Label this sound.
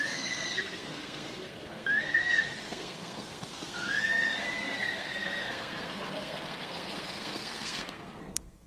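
fountain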